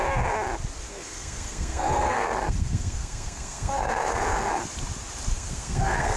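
A Timor deer bleating in distress while Komodo dragons bite into it. There are four calls, each under a second long, about two seconds apart.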